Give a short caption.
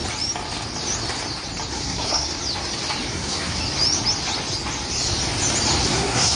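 A large flock of caged finches, many of them Gouldian finches, fluttering and calling: a steady rustle of wings under a dense chatter of short, high chirps.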